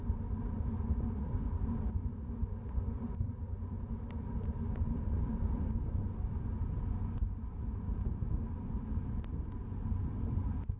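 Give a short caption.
Steady wind rumble on a bike-mounted camera's microphone, mixed with tyre hiss on wet pavement, as a bicycle rolls at about 20–25 mph through rain. A few scattered sharp ticks sound over it.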